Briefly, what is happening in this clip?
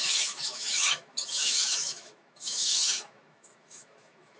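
Paper towel rubbing round the inside of a cast iron skillet in a series of wiping strokes, spreading a little oil over the pan after cleaning.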